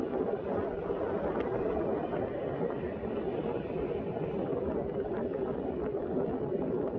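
AgustaWestland AW101 Merlin helicopter running on the ground, its three turbine engines giving a steady, low drone.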